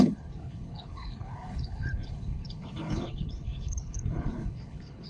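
A sharp splash and knock right at the start as a bamboo pole slaps the water, then quieter splashing and handling noise as a gill net is hauled up out of the river. Birds chirp faintly in the background.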